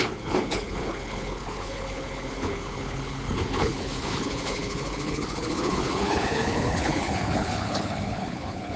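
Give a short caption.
Side-loader garbage truck running at the kerb while its hydraulic arm lifts and tips a wheelie bin.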